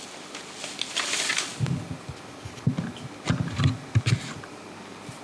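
Handling noise: a brief rustle, then several sharp knocks and low thumps, the loudest about three and a half seconds in.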